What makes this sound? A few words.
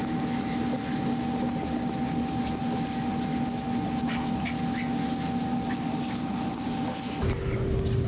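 machine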